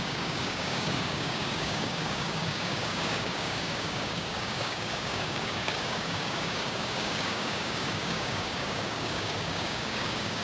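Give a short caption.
Steady rushing and churning of turbulent water pouring out from under a hydroelectric power station into the river below.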